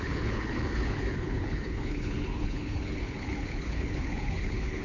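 Steady low rumble of a Mercedes-Benz coach's diesel engine as the bus crawls slowly over a ferry's steel loading ramp.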